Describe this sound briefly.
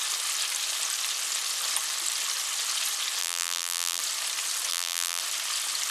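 Flour-coated chicken wings deep-frying in hot oil: a steady, dense sizzle with scattered small crackles and pops.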